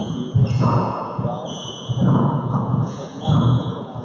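Handball rally: the small rubber ball smacked by bare or gloved hands and slapping off the court walls and floor, several sharp smacks roughly a second apart.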